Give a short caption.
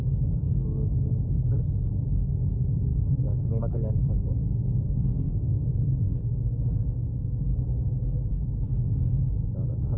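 Steady low rumble of a car's engine and tyres heard from inside the cabin while driving.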